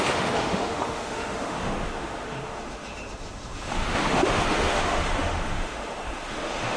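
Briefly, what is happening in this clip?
Sea waves washing onto a beach.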